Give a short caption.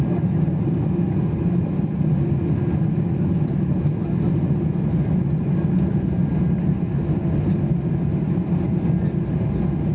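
Steady cabin noise inside a Boeing 777-300ER taxiing, its GE90-115B engines at taxi power: a constant low rumble with a faint steady whine above it.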